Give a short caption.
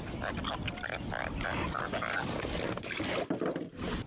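A hooked fish splashing at the side of a small fishing boat as it is landed and unhooked, with irregular splashes, rustling and knocks of handling.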